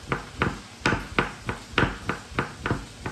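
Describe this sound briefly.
Chef's knife slicing raw beef and striking a plastic cutting board.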